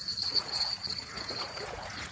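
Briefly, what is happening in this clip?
Small waves lapping and splashing at the water's edge.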